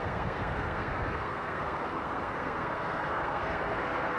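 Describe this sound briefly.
Distant jet engine roar from an Airbus A350-900's Rolls-Royce Trent XWB engines as the airliner rolls out after touchdown and slows to taxi. It is a steady rushing sound that swells and eases a few times, with a faint whine.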